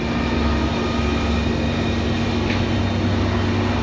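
Idling engine of a utility bucket truck: a steady low hum with a constant drone.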